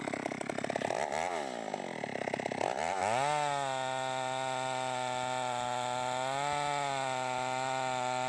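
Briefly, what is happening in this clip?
Stihl MS 381 two-stroke chainsaw with its muffler opened up, cutting a felled log: the engine is revved up and held at high speed through several long cuts, dropping back and blipping up again between them.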